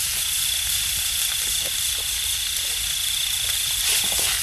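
Stir-fry sizzling in a steel wok over a wood fire, with a few light scrapes and taps of the spatula against the pan.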